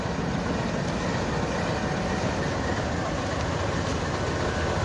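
Pakistan Railways GEU-20 diesel-electric locomotive running close by, a steady low engine rumble with no change in pitch. A brief knock near the end.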